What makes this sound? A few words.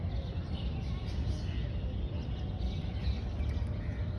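birds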